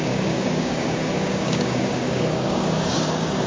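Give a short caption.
Steady rushing of a river flowing beside the track.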